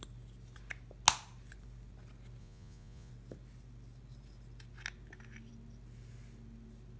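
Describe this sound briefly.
Pressed eyeshadow being scraped and crushed in its small plastic pan with a thin tool.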